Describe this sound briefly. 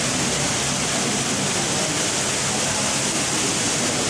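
Sprinkler installation spraying water into the air: a steady hiss of spray with droplets falling onto wet paving.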